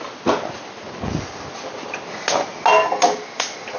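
A frying pan being set on a gas hob and the burner lit: a soft knock, then four sharp metallic clicks in quick succession a little past halfway, some with a short ring.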